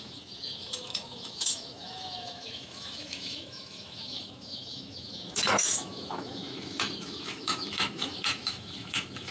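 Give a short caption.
Kitchen utensil sounds.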